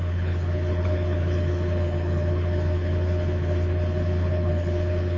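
Massey Ferguson tractor's diesel engine running steadily under load while pulling an offset disc harrow through the soil. It is a low, even drone with steady higher tones above it.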